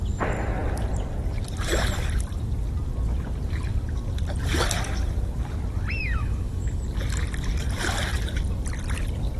Soundscapes > Nature
Another recording from one of my favourite places; down by the shore next to Southampton water, alongside the nature reserve. This time on a foggy morning. You can hear the waves, birds on the water, distant foghorns and occasional banging and crashing from the docks. There is also a mixed set of dock related background sounds, rumbling, humming, etc. A car drove past in the middle of the recording, so I edited it out. I think it still works as a record of what I heard. Recorded on a Zoom F3 with clippy mics.